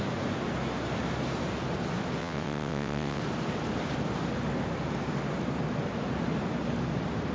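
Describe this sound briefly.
Steady rush of water from boats moving on a river, with a low engine hum underneath.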